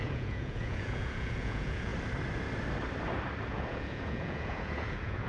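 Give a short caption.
Honda CRF motorcycle running steadily while being ridden, with a constant low rush of wind over the microphone.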